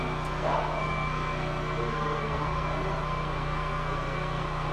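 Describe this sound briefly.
Steady machine hum, even in level, made of several constant tones.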